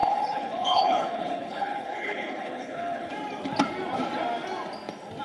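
Dodgeball players calling and shouting in a gym with a hard, echoing sound, while no-sting dodgeballs thud against the hardwood floor and players. A sharp smack comes about three and a half seconds in.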